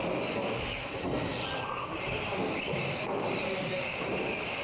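Radio-controlled mini cars racing on a carpet track: a steady high motor and gear whine, with a rising whine about one and a half seconds in as a car accelerates, and a couple of sharp knocks.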